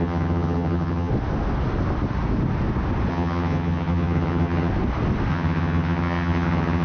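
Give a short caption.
Steady road noise of a car driving.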